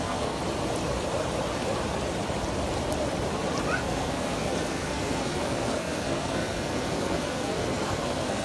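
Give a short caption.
Fast, muddy floodwater from an overflowing dam rushing steadily across flooded ground, an even, unbroken roar of moving water.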